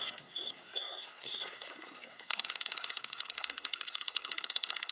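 A fishing reel being wound in with a fast, even clicking of about ten strokes a second, starting a couple of seconds in. Before it come a few short high beeps.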